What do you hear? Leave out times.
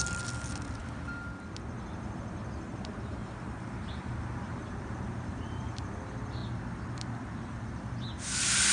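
Garden hose spray nozzle spraying water onto freshly pulled beets to wash off the soil.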